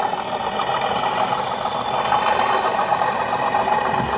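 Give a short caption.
Sound decoder in a model Class 37 diesel locomotive, playing through its small onboard speaker.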